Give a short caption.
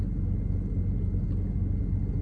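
Steady low hum of a car idling, heard from inside the cabin.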